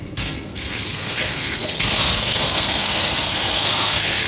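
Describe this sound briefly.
Cloth rustling as a heavily embroidered cotton saree is handled and smoothed by hand.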